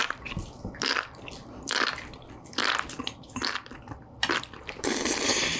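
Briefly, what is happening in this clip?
Close-miked eating sounds of a person eating spicy noodles.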